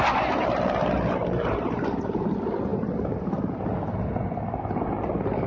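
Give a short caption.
Low-flying military helicopters passing, a steady beating rotor and engine noise.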